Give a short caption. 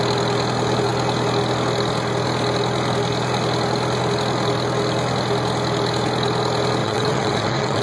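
Farmall H tractor's four-cylinder engine running at a steady, even speed as the tractor drives along, its exhaust close by through the upright muffler stack.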